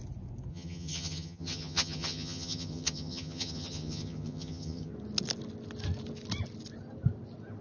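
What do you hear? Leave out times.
Dry, papery skins of a garlic bulb crackling and tearing as the bulb is broken apart by hand into cloves: a string of small, crisp crackles.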